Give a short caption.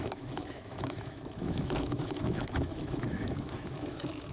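Mountain bike running over a rocky dirt trail: tyres crunching on loose stones and gravel, and the bike rattling, with many sharp clicks and knocks throughout.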